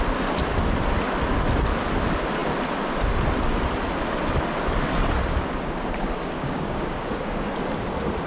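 Steady outdoor rushing noise with uneven low rumbles of wind on the microphone, easing slightly about five and a half seconds in.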